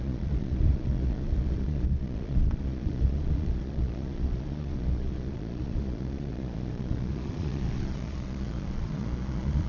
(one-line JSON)
{"title": "Dürnstein, Österreich - Leaving the Quay", "date": "2013-05-03 10:40:00", "description": "Dürnstein, the ship's about to leave the quay & resume its course on the Danube", "latitude": "48.40", "longitude": "15.52", "altitude": "194", "timezone": "Europe/Vienna"}